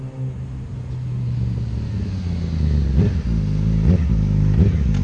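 2016 Yamaha R6's 600cc inline-four running through a Graves full exhaust system as the bike rides up the street, getting steadily louder as it approaches. In the second half the pitch drops and climbs quickly three times as the throttle is worked.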